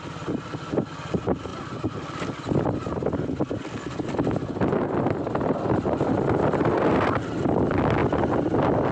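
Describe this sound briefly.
A motorcycle running along an unpaved dirt road, with wind rushing over the microphone and scattered knocks from bumps.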